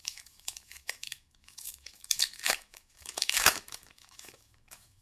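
A baseball card pack's wrapper being torn open and crinkled by hand: a run of crackling rustles, with the loudest rip about three and a half seconds in.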